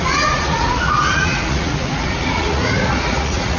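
Children's voices chattering faintly in the background, over a steady low hum.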